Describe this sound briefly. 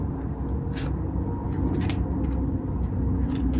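Playing cards being dealt one at a time from the hand onto a table: faint, irregular soft clicks and flicks of card on card and cloth over a low steady room hum.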